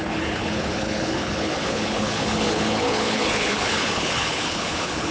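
A motor vehicle passing by, its engine and tyre noise building to a peak about two and a half seconds in and then fading, over a steady low rumble of traffic.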